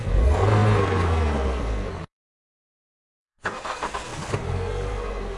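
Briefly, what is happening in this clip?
Vehicle engine sound.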